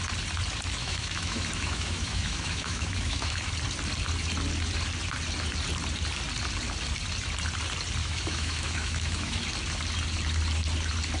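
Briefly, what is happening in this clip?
Steady rain, a continuous patter with many small drops ticking on surfaces.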